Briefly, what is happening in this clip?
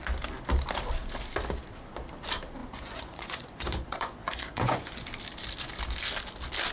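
Plastic wrapping crinkling and tearing in irregular crackles as a trading-card box and its pack are opened by hand.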